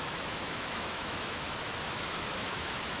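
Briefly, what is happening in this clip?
Floodwater rushing over a waterfall on a flooded creek: a loud, steady roar of water.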